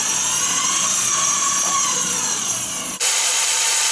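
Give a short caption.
Shimano Dendoumaru Beast Master 9000 electric fishing reel's motor whining as it winds line onto its spool.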